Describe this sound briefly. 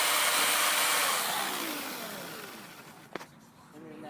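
Corded electric chainsaw running.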